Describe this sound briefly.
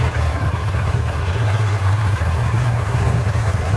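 Honda CB1000R's inline-four engine: a faint steady electric whine with the ignition switched on.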